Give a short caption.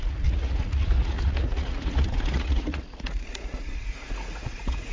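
Mountain bike descending a rocky dirt singletrack: tyres on dirt and rock, the bike rattling with many sharp clicks and knocks, over a low rumble of wind on the microphone.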